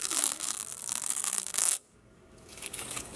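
Clear protective plastic film being peeled off a stainless steel badge, crinkling and crackling, then cutting off suddenly about two seconds in.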